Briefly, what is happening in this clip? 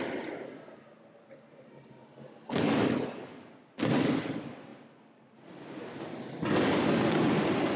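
Fireworks display bursting overhead.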